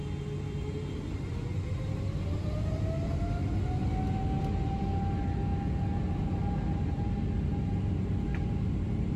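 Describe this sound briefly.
Boeing 777-300ER's GE90 jet engines heard from the cabin, spooling up to high thrust.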